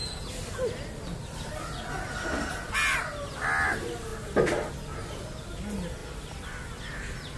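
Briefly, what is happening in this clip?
Crows cawing at intervals, a few short harsh calls spread through, with fainter calls from other birds in between.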